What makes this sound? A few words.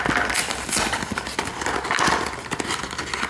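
plastic bag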